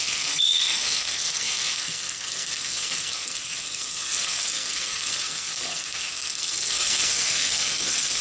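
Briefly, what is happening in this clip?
Hot oil tempering sizzling steadily in a steel kadhai as pieces of dhokla are stirred through it with a spoon.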